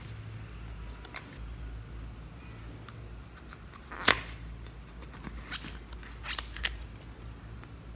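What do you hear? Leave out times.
Sharp clicks and snaps of small plastic slime containers being handled and their lids pressed and opened, a dozen or so scattered irregularly.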